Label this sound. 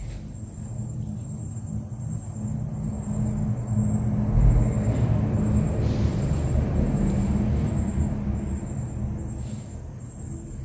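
hum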